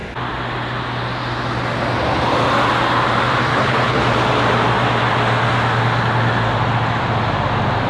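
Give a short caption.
Tatra 815 truck's diesel engine pulling under load while towing an articulated bus, its note rising and falling, with tyre and road noise.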